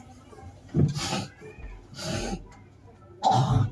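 A person coughing: three short, harsh coughs about a second apart, the last the loudest.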